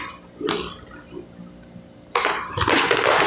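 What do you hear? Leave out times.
Paper and plastic packaging rustling and crinkling as it is handled. A short spell comes first.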